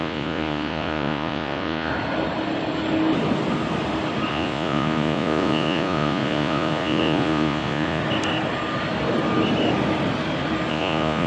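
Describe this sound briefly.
Jet airliner engines running steadily, a constant loud rushing noise with a low hum held through it.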